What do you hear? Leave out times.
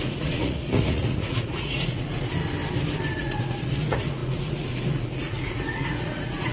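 Soft rubbing and a few light clicks of a cloth wiping a glass induction cooktop, over a low steady hum.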